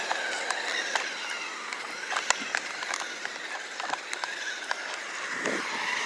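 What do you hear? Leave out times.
Battery-powered toy RC side-by-side driving on pavement: its electric motor and gears whine, rising and falling in pitch as it speeds up and slows, while its tyres click and rattle over the ground.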